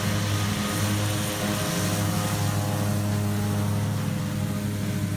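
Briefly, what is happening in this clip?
Fendt tractor's diesel engine running steadily under load while Claas disc mowers cut standing grass. A steady low drone with an even hiss of cutting over it.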